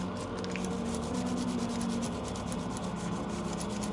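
A small brush scrubbing the solder side of a mechanical keyboard's circuit board to clean the freshly soldered switch joints. It is a steady rubbing, full of quick scratchy ticks.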